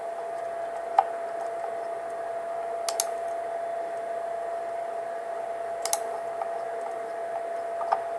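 Computer mouse clicking: four short clicks, some in quick pairs, a couple of seconds apart. A faint steady hum runs underneath.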